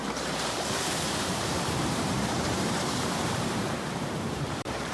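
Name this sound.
ocean waves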